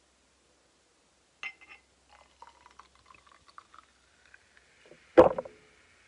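Naturally carbonated homemade lemonade poured from a bottle into a glass flute: a light clink of glass, then the pour, its pitch rising as the flute fills. A loud knock comes a little after five seconds, and the foam fizzes steadily.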